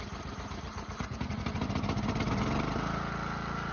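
Craftsman riding lawn mower's engine running just after starting. It goes from a pulsing, uneven run to a higher speed, rising in pitch, and settles into a steady, faster run about three seconds in.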